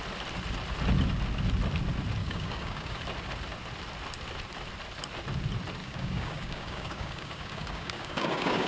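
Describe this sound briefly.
Thunderstorm.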